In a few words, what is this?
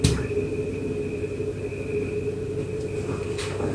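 handling noise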